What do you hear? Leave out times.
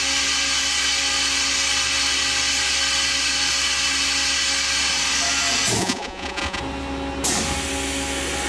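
Fadal VMC 15XT vertical machining center's spindle running at high speed with a hiss.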